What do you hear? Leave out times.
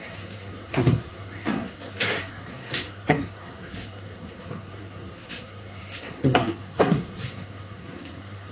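A knife cutting and breaking fresh cauliflower into florets, giving scattered clicks, snaps and knocks.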